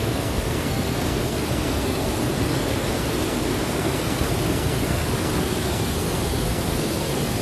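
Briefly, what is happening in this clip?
Creek water rushing over a rock waterfall and cascade, a steady loud rush.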